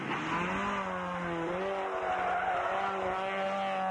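Rally car engine at high revs going by, its pitch wavering and then climbing steadily over the last couple of seconds.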